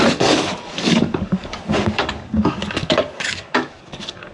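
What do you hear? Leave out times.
Irregular knocks, clatters and scraping of wood and clutter being shifted by hand, as a piled heap is searched.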